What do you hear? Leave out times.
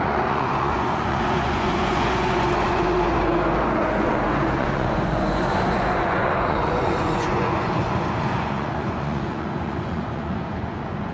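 Road traffic.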